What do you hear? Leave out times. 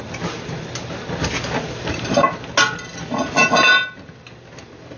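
Hot tool steel quenched in a pan of oil.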